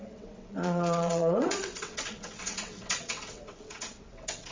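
Paper rustling and crinkling in the hands as a receipt is unfolded and searched, a run of quick irregular crackles from about two seconds in. About a second in, a woman gives a short hummed 'mm' whose pitch dips and then rises.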